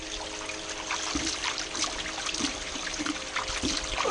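Water running and trickling through a blue-mat sluice, spilling over as the sluice overflows, with small splashes and a faint steady hum underneath.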